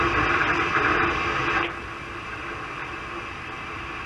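Steady static-like hiss with a few faint ticks, a little brighter for the first two seconds and then even.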